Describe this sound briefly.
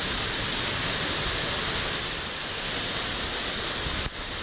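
Rushing water of a waterfall and its rocky cascades.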